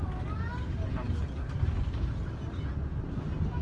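Safari tour bus on the move, heard from inside the cabin: a steady low rumble of engine and road noise, with faint passenger voices in the first second or so.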